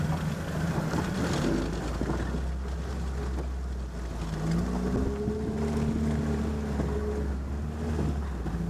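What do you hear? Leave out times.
Military jeep's engine running at low speed on a rough off-road track, its note rising and falling with the throttle.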